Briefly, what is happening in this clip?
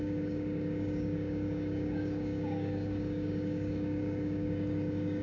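A steady mechanical hum, with two even tones over a low drone, that does not change.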